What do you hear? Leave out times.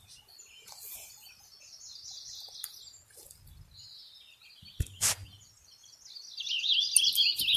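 Small birds chirping and twittering in repeated bursts of quick high notes.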